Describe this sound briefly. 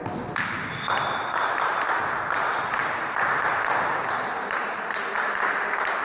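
Volleyball play.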